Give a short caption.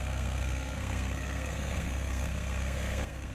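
John Deere 2850 tractor's diesel engine running steadily as it pulls an offset disc harrow through a grass field. Its note and loudness change abruptly several times as the shots change.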